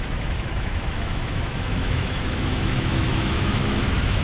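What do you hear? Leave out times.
Heavy road traffic: vehicle engines running and vehicles passing close by.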